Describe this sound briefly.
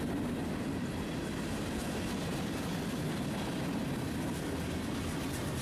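Freight train cars rolling past close by: a loud, steady rumble of steel wheels on the rails that holds even throughout.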